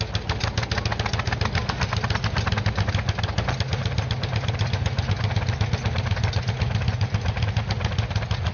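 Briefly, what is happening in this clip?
Single-cylinder hot-bulb two-stroke engines of old Lanz Bulldog tractors working under load while ploughing, a fast, steady thumping beat.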